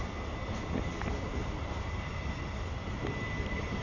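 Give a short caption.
CSX mixed freight train's cars rolling past, a steady rumble with a thin, faint high whine running over it and a few light clicks.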